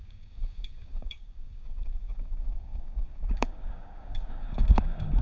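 Mountain bike rolling down a dirt singletrack, heard through a handlebar-mounted camera: a low rumble of wind and trail on the microphone, with sharp clatters as the bike hits bumps, the two loudest about three and a half and five seconds in. A rushing noise joins from about the middle.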